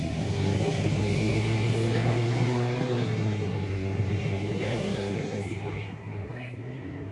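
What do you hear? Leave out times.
A motor vehicle passing on the road.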